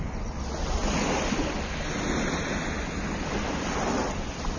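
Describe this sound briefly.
Small waves washing onto a pebble beach.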